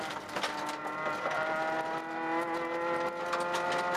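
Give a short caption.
Volkswagen Jetta Mk2 rally car's engine heard from inside the cabin, running hard on a gravel stage.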